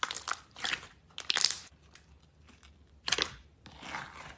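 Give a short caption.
Hands squishing and pressing a large batch of clear slime in a plastic tub, in about six short crackly bursts.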